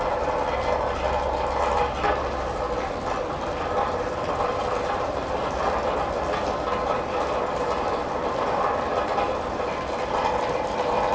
Yville-sur-Seine, France - Rain in a barn
We are hidden in a barn, during a powerful rain.